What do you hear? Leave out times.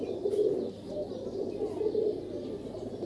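Domestic pigeons cooing steadily in a low, fluttering warble.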